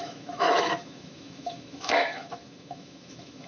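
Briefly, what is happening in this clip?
Chef's knife slicing a celery stalk thinly on the diagonal on a plastic cutting board.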